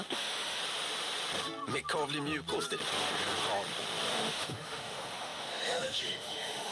A clip of me turning on my radio and scrubbing through the frequencies. Includes button presses, turning the radio on and off, and setting up the tuner.